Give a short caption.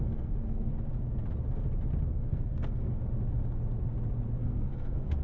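Heavy rigid truck under way: a steady diesel engine drone and road noise.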